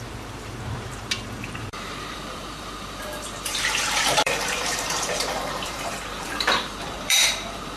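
Broth trickling and dripping from a pan into a saucepan. About three and a half seconds in, a soft rushing noise lasts a couple of seconds. In the second half a metal ladle and pot lid clink against an aluminium stock pot four times, the loudest clink ringing.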